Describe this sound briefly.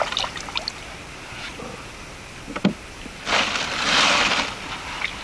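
Lake water sloshing and trickling in several short bouts, as hands work in the shallows at the rocky shore.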